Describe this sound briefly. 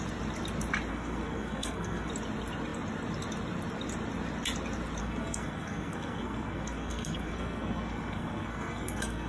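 Aquarium water trickling steadily with scattered sharp drips.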